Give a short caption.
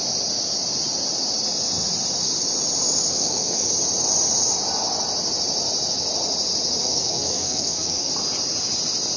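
Steady, high-pitched chorus of insects buzzing, with a faint low outdoor rumble underneath.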